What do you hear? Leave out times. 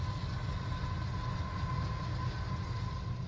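Canadian Pacific diesel locomotive's horn sounding the grade crossing signal, two long blasts, a short one and a long one, over the low rumble of the moving train.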